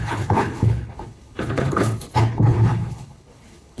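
Diced red bell pepper pieces being scooped by hand and dropped into an air fryer's wire-mesh basket: faint, irregular soft taps and rustles, stopping briefly twice.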